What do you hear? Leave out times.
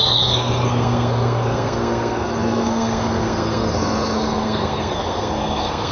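Songbirds chirping and trilling.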